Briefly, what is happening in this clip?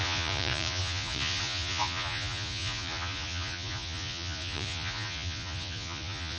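Battered chicken pieces deep-frying in a wok of oil over a gas wok burner: a steady low burner rumble under the sizzle and bubbling of the oil.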